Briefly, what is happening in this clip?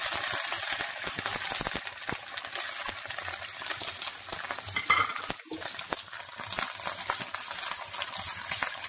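Hot oil sizzling and crackling as sliced shallots, dried red chillies and curry leaves hit a pan of mustard seeds: the tempering for a pulissery.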